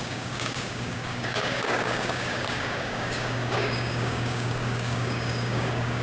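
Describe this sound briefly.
Nurungji chip factory machinery.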